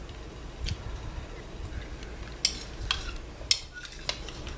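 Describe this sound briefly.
Close-up eating sounds of tortilla soup: chewing and small mouth clicks.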